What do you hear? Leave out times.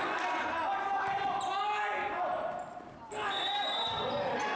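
Volleyball being hit a few times during a rally in an echoing gymnasium, with players and spectators shouting and calling throughout.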